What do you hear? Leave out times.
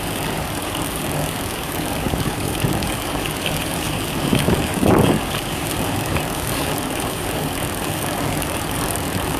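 Loaded touring bicycle rolling on a dirt road: a steady rush of tyre, drivetrain and wind noise.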